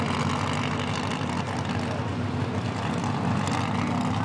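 A big truck engine running loud and steady with a deep note. The sound comes up just before and holds without a rev or a break.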